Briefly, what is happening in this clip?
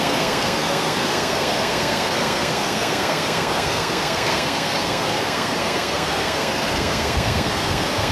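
Heavy thunderstorm downpour: a steady, even hiss of rain.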